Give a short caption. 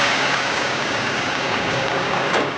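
Bucket truck's engine running with the PTO engaged, driving the aerial lift's hydraulic pump.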